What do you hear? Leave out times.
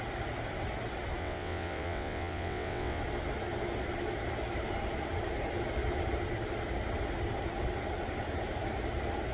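Heavy rain falling steadily.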